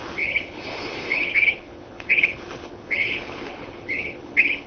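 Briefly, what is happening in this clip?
Young Royal Palm turkey poults peeping: a steady series of short, high peeps, often in pairs.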